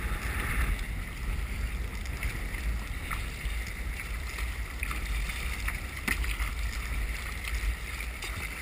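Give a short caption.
Water splashing and rushing along the hull of an Eddyline Raven sea kayak in choppy, wind-driven waves, with strong wind rumbling on the microphone and paddle strokes in the water.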